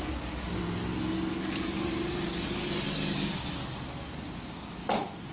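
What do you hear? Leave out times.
A large engine running.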